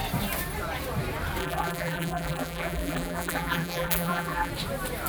Ln., Zhongzheng Rd., Xindian Dist. - Traditional markets